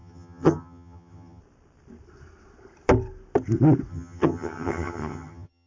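Loud knocks and thumps on a small boat as a hooked fish is fought: a single knock about half a second in, then a rapid cluster of four or five knocks and thuds a couple of seconds later. The sound cuts off abruptly near the end.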